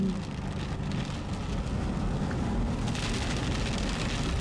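Heavy rain pelting the windshield and roof, heard from inside a vehicle cabin, with steady road and wind noise underneath. A steady tone cuts off right at the start, and the hiss of the rain grows brighter about three seconds in.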